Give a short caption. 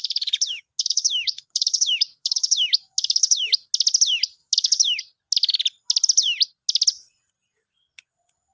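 Ciblek gunung (a prinia) calling.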